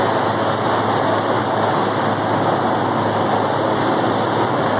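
Helicopter hovering low overhead, its rotor and engine noise loud and steady with a constant low hum.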